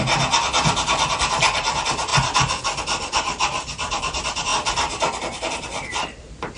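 Graphite pencil scratching on paper as it is drawn across the sheet, a faint, steady rubbing that stops about five and a half seconds in.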